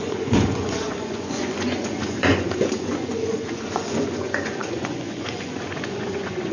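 Grated carrots simmering in milk for gajar ka halwa, bubbling in a steel kadhai while a metal ladle stirs and scrapes against the pan, with a sharp clink of the ladle on the pan about two and a half seconds in.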